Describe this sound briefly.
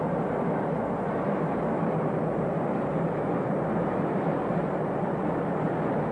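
Steady jet-engine drone of B-52 bombers in flight, an even, unchanging rumble.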